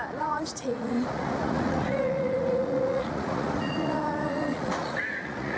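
A woman's voice, with one long held note about one and a half seconds in, over a steady wash of street traffic noise.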